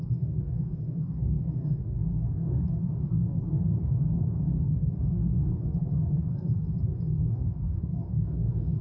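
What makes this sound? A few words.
car interior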